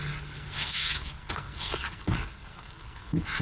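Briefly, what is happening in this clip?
Paper and cardboard being handled and shifted: rustling and rubbing in two stretches, with a few light knocks in between, as a paperback book is moved aside from a large handwritten sheet on a board.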